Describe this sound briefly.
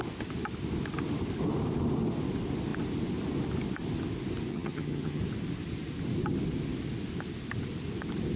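Thunder rumbling after a lightning flash.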